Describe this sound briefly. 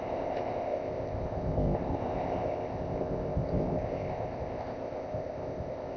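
Steady rushing noise of wind buffeting the microphone, with river water lapping at the rocky shore.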